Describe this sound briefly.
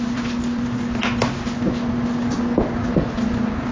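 Soft, scattered clicks and rustles of hands fitting silicone toe pads and pulling on satin pointe shoes.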